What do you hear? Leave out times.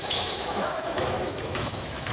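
Basketball bouncing on a hardwood gym floor during play, with spectators' voices calling out and talking in a large echoing hall.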